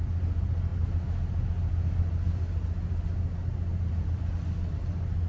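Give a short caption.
Engine of a river water bus under way: a steady low drone with an even rush of noise above it.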